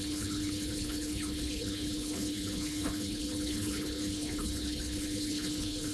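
Aquarium filter and water circulation running steadily: a constant low hum with a soft wash of water hiss, and a faint tick about two and a half seconds in.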